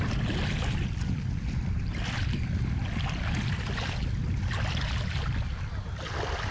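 Wind buffeting the microphone in a steady low rumble, with small waves washing against the lakeshore in a hiss that swells and fades.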